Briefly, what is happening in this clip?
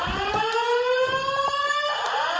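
Simplex voice-evacuation speakers sounding the slow-whoop alert tone of the evacuation cycle.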